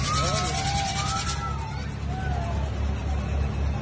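Fairground noise: a steady low engine-like hum runs throughout. Voices call out over it in the first couple of seconds, and fast high ticking stops about one and a half seconds in.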